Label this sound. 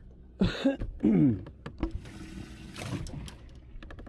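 trolling motor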